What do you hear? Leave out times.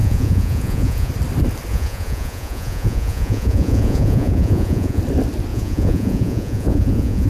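Heavy rain falling steadily as an even hiss.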